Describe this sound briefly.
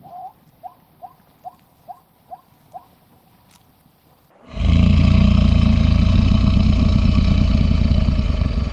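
A zebra calling.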